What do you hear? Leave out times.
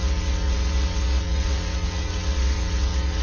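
Steady electrical mains hum with its evenly spaced overtones and a light hiss, unchanging throughout.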